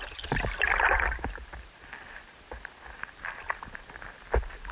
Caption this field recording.
Recording made with a contact microphone under the stones of the beach